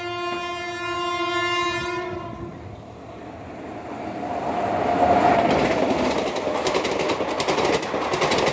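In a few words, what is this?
train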